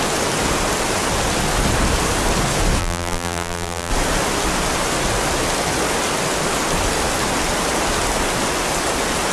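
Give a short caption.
Steady rain with two rolls of thunder.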